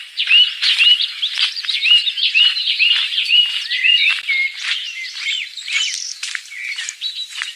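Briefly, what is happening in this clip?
Several wild birds singing at once, in overlapping chirps and short phrases.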